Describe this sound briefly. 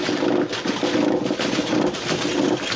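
Plastic double film-processing spiral turned by its centre knob as 16 mm film is wound into its grooves: a dense, rapid clicking and rasping of film and plastic, stopping briefly a few times between turns.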